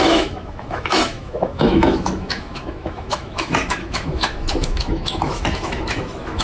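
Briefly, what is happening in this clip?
Eating from a metal bowl: metal chopsticks clicking and tapping against the bowl many times, with a few longer slurps of dumplings and broth.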